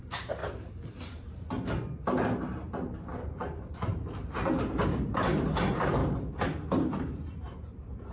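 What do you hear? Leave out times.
Irregular clunks, knocks and rustling as a sheet-steel inner rocker panel and tools are handled and set in place for welding.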